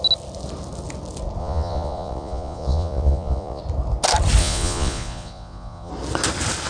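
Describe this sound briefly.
Single-lens reflex camera in use.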